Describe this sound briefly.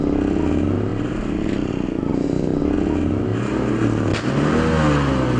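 A 100 cc single-cylinder motorcycle engine, a Hero Splendor, heard from the saddle as the rider works the throttle: the engine note rises and falls.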